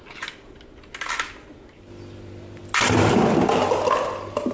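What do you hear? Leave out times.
A toy sniper rifle shoots suction-cup darts at a stack of paper cups, knocking the cups over so they clatter onto a tile floor.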